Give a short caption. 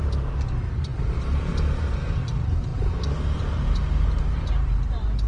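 Steady low road rumble of a moving car heard from inside the cabin, with scattered light clicks.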